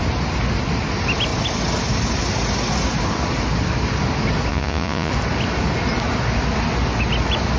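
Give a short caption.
Ducklings peeping: short, high chirps that come irregularly, a few at a time, over a steady low background rumble.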